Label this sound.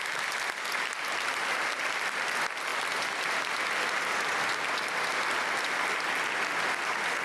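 applause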